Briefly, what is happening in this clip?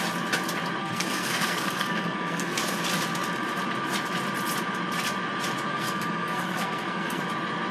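Power XL air fryer running with a steady fan hum while it cooks.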